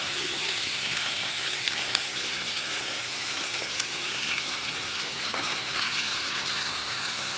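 Pieces of meat frying in a pot with a steady sizzle and a few sharp pops, stirred with a wooden spatula.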